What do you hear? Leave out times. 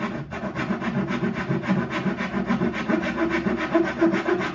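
A hand file scraping in quick, even strokes along the edge of a wooden cello back plate during rough edgework.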